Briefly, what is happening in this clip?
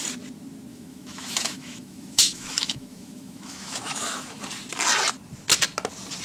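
Hands packing cosmetics into zippered pouches: plastic lipstick tubes and compact cases clicking and tapping against each other, with rustling of packaging and fabric and a few duller knocks as items are set down.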